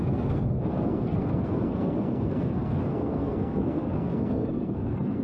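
Wind buffeting the microphone of a camera on a moving scooter: a steady low rushing, with the ride's road noise mixed in.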